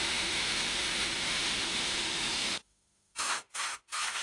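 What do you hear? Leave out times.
Handheld sandblasting gun hissing steadily as it blasts the rusty pressed-steel toy truck parts.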